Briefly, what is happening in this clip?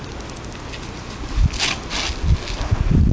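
Outdoor wind noise.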